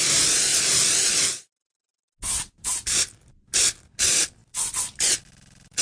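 Aerosol spray-paint can hissing: one long spray of about a second and a half, then after a short gap a run of about nine quick, short sprays.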